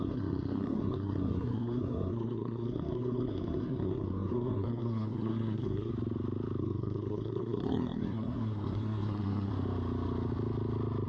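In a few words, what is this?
ATV engine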